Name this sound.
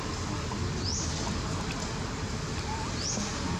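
bird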